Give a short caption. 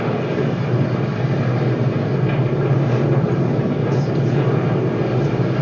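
Steady rush of wind and sea with a low rumble, recorded aboard a sailing yacht heeling in rough water.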